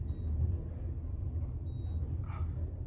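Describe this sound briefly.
KONE traction elevator cab descending, with a steady low rumble from the ride down the shaft.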